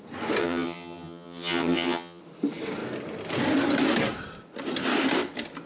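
Wooden kitchen drawer pulled open, then kitchen utensils rattling and clattering in several bursts as a hand rummages through them.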